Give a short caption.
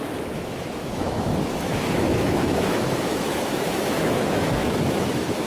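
Wind buffeting the microphone over choppy open sea, with the rush of waves rising and falling in repeated surges.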